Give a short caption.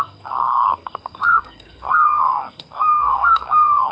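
Dove cooing: a fast stuttering run of notes.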